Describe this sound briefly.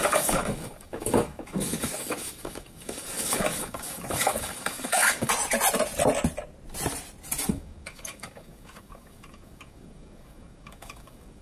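A cardboard box and its packaging being handled and opened by hand: irregular rustling, crinkling and tearing with small knocks and clicks.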